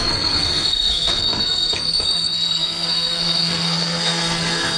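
Freight train's steel wheels squealing on the rails: a steady high-pitched screech in two close tones as the cars roll past, with a few wheel clicks early on and a low steady hum coming in about halfway.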